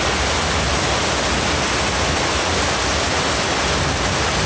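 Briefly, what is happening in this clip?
Heavy rain pouring steadily.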